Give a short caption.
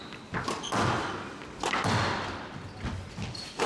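Squash rally.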